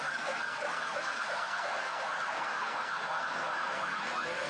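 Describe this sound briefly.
Emergency-vehicle sirens in fast yelp mode.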